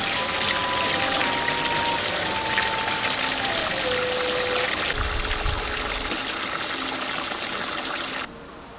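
A stream of water pouring from a pipe into a full basin, splashing steadily, then cutting off suddenly near the end.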